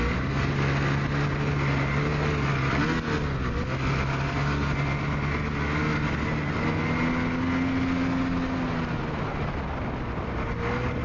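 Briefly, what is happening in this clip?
Ski-Doo Expedition Xtreme snowmobile engine running under way on a trail, its pitch rising and falling with the throttle, heard up close from the sled.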